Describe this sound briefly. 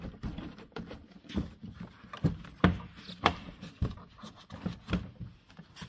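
Irregular knocks, thuds and scraping as the interior trim panel is prised and pulled off a car door.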